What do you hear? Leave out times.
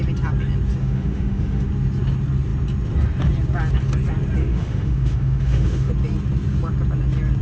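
Cabin noise of an Airbus A330-243 taxiing: a steady low rumble from its Rolls-Royce Trent 700 engines and the wheels rolling on the taxiway, with faint voices in the cabin.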